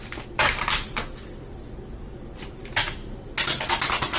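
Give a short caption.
A tarot deck being shuffled by hand.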